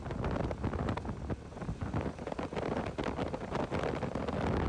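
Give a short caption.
A motorcycle riding along a gravel road, its engine and tyres under heavy, gusting wind noise on the microphone.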